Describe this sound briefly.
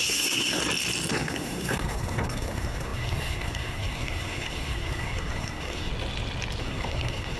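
Pieces of dark brown slab sugar clicking and knocking as they are broken by hand and dropped into a stainless steel saucepan.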